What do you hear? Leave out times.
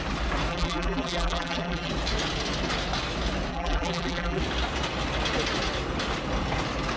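Small two-axle electric shunting locomotive and its flat wagons rolling along 760 mm narrow-gauge track, the steel wheels and running gear clattering and rattling over the rails.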